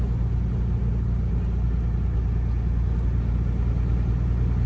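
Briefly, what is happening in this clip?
Steady low drone of a vehicle cruising at constant speed, heard from inside the cab: engine hum and road noise, unchanging throughout.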